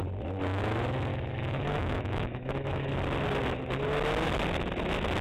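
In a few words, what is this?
snowmobile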